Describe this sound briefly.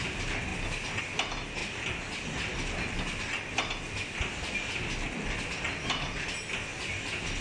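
Double-station paper souffle cup forming machine running.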